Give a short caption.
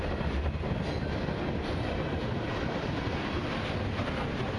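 Freight train's tank cars and boxcars rolling past, steel wheels rumbling steadily on the rails.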